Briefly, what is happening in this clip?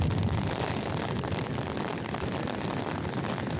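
Steady rain falling, a dense hiss of fine drops, with low rumbles coming and going.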